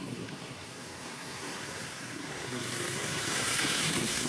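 A motor vehicle's engine running and drawing closer, growing steadily louder, with a rising hiss of its passing from about three seconds in.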